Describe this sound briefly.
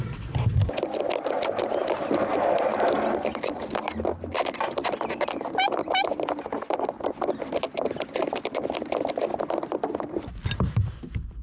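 Hand ratchet clicking in quick, uneven runs as it turns the top nut down onto a rear shock absorber's upper mount.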